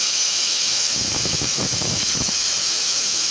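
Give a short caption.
CNC laser cutter slicing 3 mm stainless steel sheet: the assist-gas jet at the cutting nozzle makes a loud, steady, high hiss, with faint steady hum tones underneath.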